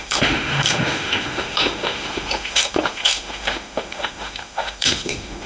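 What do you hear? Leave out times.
Close-miked mouth sounds of a man chewing smoked beef short rib meat.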